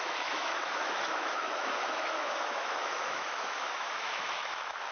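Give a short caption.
Street noise of articulated electric trams running along city tramlines, a steady rolling hiss and rumble from wheels on rail and passing traffic.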